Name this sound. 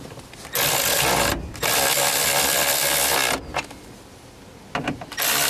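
ratchet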